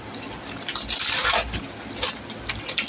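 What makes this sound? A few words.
wrapper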